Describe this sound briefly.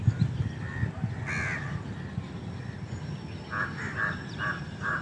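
Crows cawing, short harsh calls in quick runs of two to four, repeated on and off.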